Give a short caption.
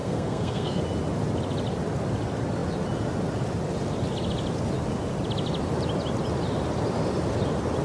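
Steady low rumbling outdoor noise heard from inside a vehicle.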